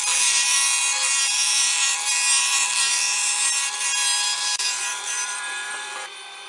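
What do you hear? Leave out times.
Planer-thicknesser running steadily while a hard-maple board is machined flat.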